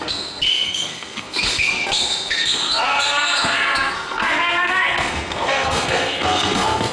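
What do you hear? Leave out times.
Basketballs bouncing and players' feet on a wooden gym floor, echoing in a large hall.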